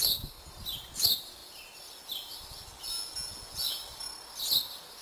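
Garden birds chirping, repeated short high chirps about once a second, with a low rumble near the start.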